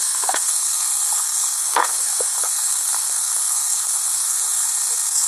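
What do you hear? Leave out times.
Steady VHS-style static hiss.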